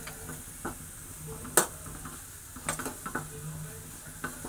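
A spoon stirring cooked rice in a non-stick frying pan, with scattered scrapes and clicks of the spoon against the pan; the loudest knock comes about one and a half seconds in.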